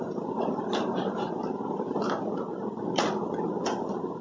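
Steady background noise with a few light clicks and taps from marker pens and a plastic ruler being handled on a table, the loudest about three seconds in.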